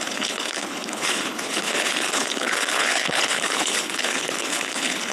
La Vallerie, Champsecret, France - Feuilles forêt dAndaines
I have fun crushing the dead leaves.